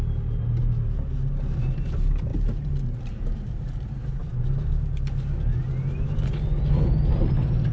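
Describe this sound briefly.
A four-wheel-drive's engine running steadily at low speed, heard from inside the cabin, with scattered knocks and rattles as it crawls over a rough track.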